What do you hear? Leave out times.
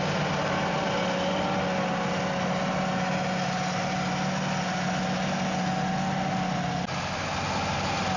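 John Deere 8R-series tractor's diesel engine running steadily under the heavy load of ploughing with a mounted reversible plough, with a steady high whine over the engine note.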